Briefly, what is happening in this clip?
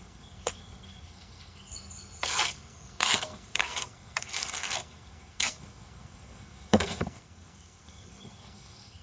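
Irregular scraping strokes of a mason's trowel working mortar against concrete blocks.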